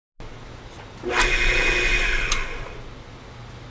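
Drill press spinning a wooden cone while sandpaper backed by flat stock is pressed against it for the final sanding: a loud, steady sanding hiss with a whine starts about a second in and cuts off sharply a second and a half later as the paper is lifted. The drill press motor hum carries on underneath.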